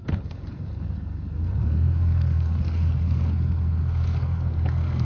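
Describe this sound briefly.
Mercury outboard motor running hard with a steady low hum, together with the rush of water churning in the boat's wake.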